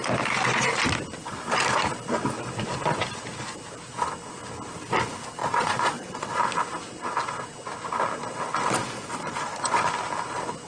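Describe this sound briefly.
Rustling and crinkling of burlap and metallic deco mesh being handled on a wreath, with irregular scrapes and a few sharp clicks.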